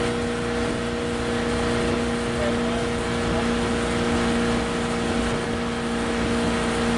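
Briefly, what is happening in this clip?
Ski tow boat's engine running at steady speed while pulling a water skier: a constant drone, with wind noise on the microphone and rushing water.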